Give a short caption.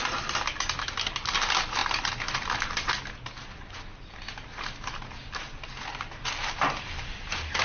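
Baking parchment paper crinkling and rustling in irregular bursts as it is handled and pressed around a square metal baking frame.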